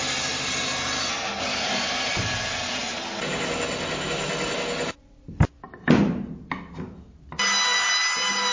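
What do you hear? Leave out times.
Woodworking power-tool sounds in several short separate stretches.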